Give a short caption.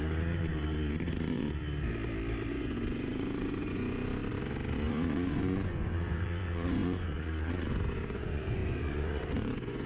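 Dirt bike engine heard on board while riding a trail, its pitch rising and falling over and over as the throttle is opened and closed through the turns.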